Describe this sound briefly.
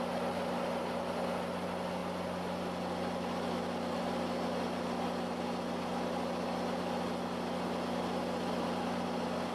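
Diesel locomotive of a Metrolink commuter train idling at a standstill, a steady low hum.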